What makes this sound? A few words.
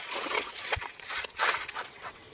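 footsteps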